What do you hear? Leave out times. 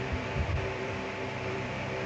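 Steady background hum with a hiss, like a fan or an electrical appliance running.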